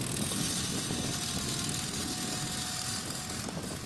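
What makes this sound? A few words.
tractor engine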